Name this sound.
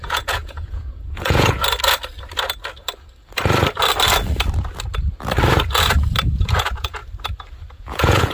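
chainsaw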